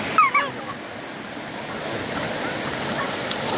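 A river rushing steadily over its bed. About half a second in comes a single short, loud high-pitched cry.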